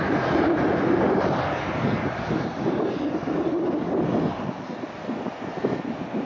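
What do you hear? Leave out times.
Jet airliner engines at high power on the runway.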